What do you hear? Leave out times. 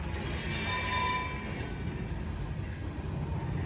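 Loaded coal hopper cars of a freight train rolling past.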